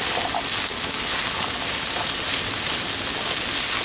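Fresh corn kernels sizzling steadily in oil in a nonstick frying pan as they roast, stirred with a wooden spatula.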